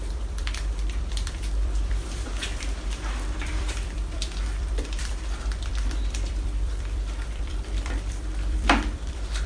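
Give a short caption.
Small rodents scurrying over a tiled floor and scrambling on glass jars: faint, scattered patter and clicking of claws.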